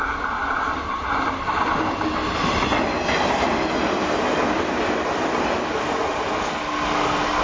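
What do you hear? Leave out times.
A Shinano Railway 115 series electric train passes at speed.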